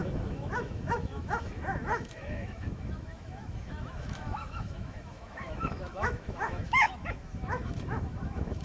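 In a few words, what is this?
dog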